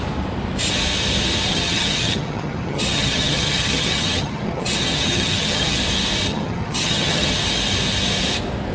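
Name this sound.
welding arc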